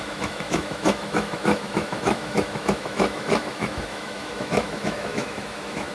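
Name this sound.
scissors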